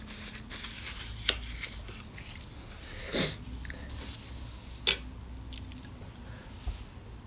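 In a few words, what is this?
handling noise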